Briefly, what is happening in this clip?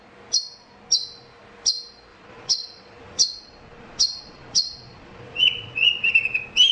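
Long-tailed shrike (cendet) singing in full voice: a string of short, sharp, evenly spaced notes.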